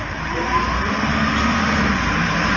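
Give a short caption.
Small red tour bus driving past on wet pavement: engine running low under a hiss of tyres on the wet surface.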